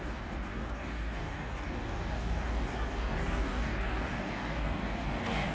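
Steady distant road traffic noise: a low rumble and hiss with no distinct events, and a brief louder swell of hiss about five and a half seconds in.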